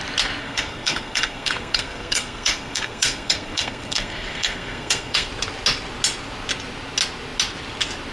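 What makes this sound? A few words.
clay blade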